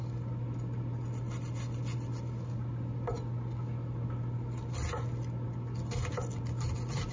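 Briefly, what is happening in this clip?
Chef's knife cutting a red onion on a wooden cutting board.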